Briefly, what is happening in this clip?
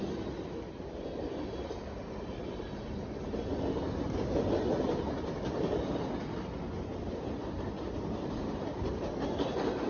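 Freight cars rolling past close by: a continuous heavy rumble of steel wheels on rail with clickety-clack over the rail joints, swelling and easing as the cars go by.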